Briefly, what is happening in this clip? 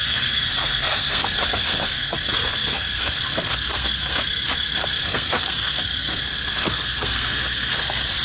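Steady chorus of crickets, a continuous shrill trill, over irregular scrapes and chops of a machete blade digging into dry sandy soil.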